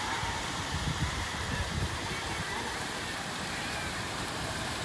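Steady outdoor background rush, with a few low rumbling knocks between about one and two seconds in.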